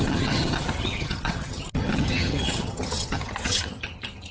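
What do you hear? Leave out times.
Potato being peeled and sliced against a boti's curved iron blade: repeated scraping and sharp clicks as the blade shaves and cuts through the tuber, with a few stretches of low rumble. Birds chirp faintly in the background.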